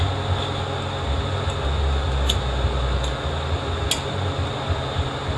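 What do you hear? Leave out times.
Steady low machine hum, with a few sharp, small metallic clicks as a guide ring is worked into place by hand in a 6L80E transmission case.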